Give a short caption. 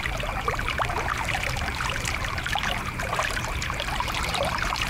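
Steady rain: a dense patter of small drops with trickling water, and a faint steady high tone underneath.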